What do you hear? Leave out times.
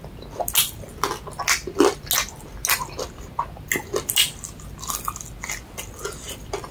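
Close-up chewing and biting on a chicken wing.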